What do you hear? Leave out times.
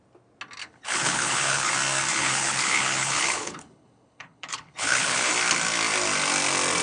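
Milwaukee cordless ratchet driving a socket to tighten the nuts on an air-spring bracket.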